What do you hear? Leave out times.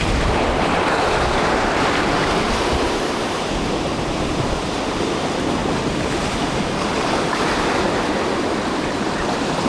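Sea surf washing and breaking over rocks close below, with wind buffeting the microphone.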